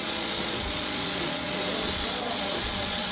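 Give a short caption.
Air spray gun shooting bed liner onto a jet ski hull.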